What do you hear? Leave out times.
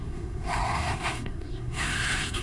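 Cardboard matchbox being opened by hand: two soft scraping swishes as the inner tray of matches slides out of its sleeve.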